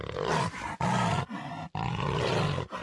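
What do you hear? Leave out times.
Jaguar growling and roaring: each call is a drawn-out growl that breaks into several loud roars.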